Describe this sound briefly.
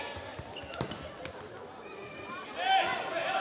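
Players and spectators shouting and calling out, echoing in a sports hall, with a few sharp thuds of the ball being kicked and bouncing on the wooden floor.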